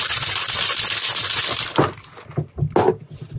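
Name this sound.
cocktail shaker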